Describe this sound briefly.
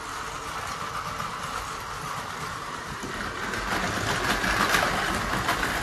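Two battery-powered Tomy Plarail toy trains, one of them the MSE Romance Car, running on plastic track. Their small motors and gears make a steady buzzing whir that starts suddenly as they are set off.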